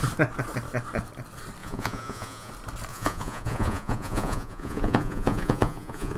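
Cardboard shipping case being handled: flaps rubbing and tapping, then a longer scraping rush about two-thirds of the way through as the inverted case slides up off the stacked shrink-wrapped boxes inside.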